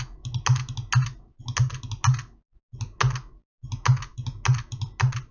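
Computer mouse and keyboard clicking in quick clusters, with brief silent gaps between them.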